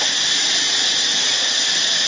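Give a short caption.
Steady, high-pitched drone of an insect chorus in tropical forest trees.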